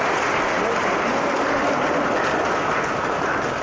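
A crowd applauding steadily in a dense wash of clapping, with voices mixed in. It cuts off abruptly at the end.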